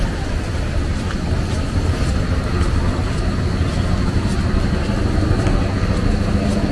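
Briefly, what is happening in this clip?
Outdoor ambience in woodland.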